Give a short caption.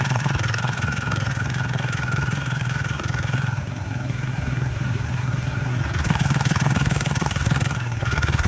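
Single-cylinder diesel engine of a two-wheel walking tractor running steadily while it tows a loaded soil trailer through soft ploughed ground.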